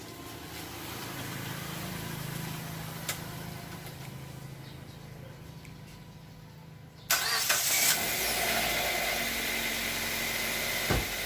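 Mazda 2's petrol engine starting about seven seconds in and settling into a steady idle with a thin high whine, run to warm up after an oil change. A single thump near the end.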